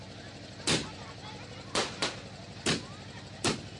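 Aerial fireworks exploding in a rapid series: about five or six sharp bangs, roughly one a second, with two close together in the middle, each followed by a short rumbling echo.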